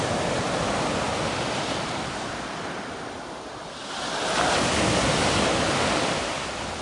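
Mediterranean surf: small waves washing onto the beach. It swells into a louder rush a little past halfway, then fades again.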